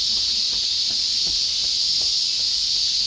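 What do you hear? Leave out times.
Cicadas droning in chorus: a continuous high-pitched buzzing hiss that holds steady without pauses.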